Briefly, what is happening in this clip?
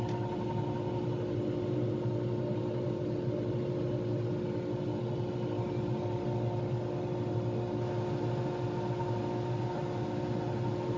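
Lathe motor running steadily, spinning a resin pen blank during polishing: an even hum with a few steady tones.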